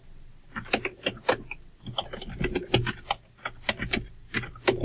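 Typing on a computer keyboard: an irregular run of quick key clicks with short pauses, starting about a second in.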